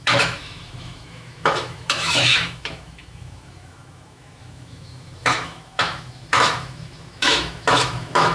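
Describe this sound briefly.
A spatula scraping and knocking against a steel wok as stir-fried pineapple and beef are turned and scooped out into a bowl. It comes in irregular bursts with a couple of quiet pauses, and ends in a quick run of sharp knocks.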